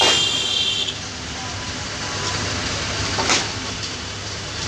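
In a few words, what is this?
vehicle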